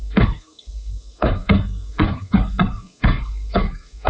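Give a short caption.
Keystrokes on a computer keyboard.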